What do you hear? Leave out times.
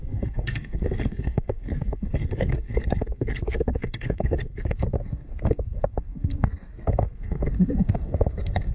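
Muffled underwater noise picked up through a camera housing on a freedive: a low water rumble with many scattered clicks and knocks.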